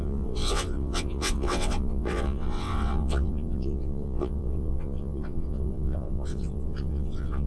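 A person eating close to the microphone: chewing with scattered scrapes and rustles over a steady low rumble, and one sharp click about halfway through.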